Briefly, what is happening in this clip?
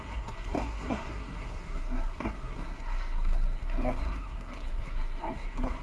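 ATV engine running while riding a snowy trail, with wind rumbling on the camera's microphone and irregular short knocks.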